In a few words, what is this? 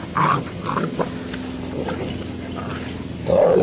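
dog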